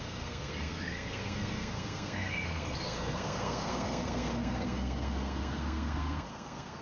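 Street ambience with a car driving past, its tyre and engine noise swelling to a peak about four to five seconds in, over a steady low rumble, while birds chirp. The rumble cuts off suddenly about six and a half seconds in, leaving quieter outdoor background with birds.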